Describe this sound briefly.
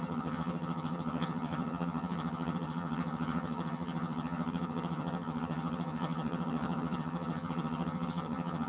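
An engine running steadily at an even pitch, unchanging throughout.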